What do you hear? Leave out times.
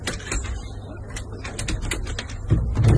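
Irregular light clicks and taps from a large dog shifting about inside a wire exercise pen on wooden decking.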